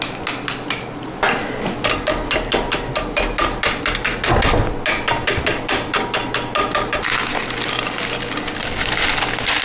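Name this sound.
spoon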